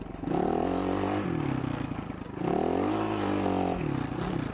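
Kayo K1 250 enduro motorcycle's single-cylinder four-stroke engine revving up and dropping back several times as the bike is ridden and slid on dirt.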